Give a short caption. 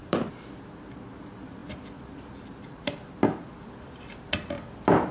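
Flooring strips and a small glue bottle being handled on a wooden workbench.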